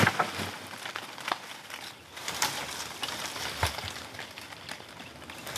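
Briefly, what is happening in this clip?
Woody forest vines and branches rustling and crackling in several bursts as they are pulled down and handled, with birds calling in the background.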